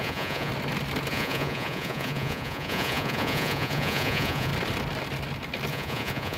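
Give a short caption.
Rain falling steadily on a car windshield, rising and easing a little in strength, with a low steady hum underneath.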